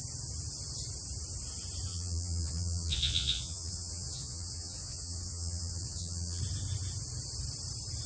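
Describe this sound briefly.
Steady high-pitched insect chorus over a low rumble.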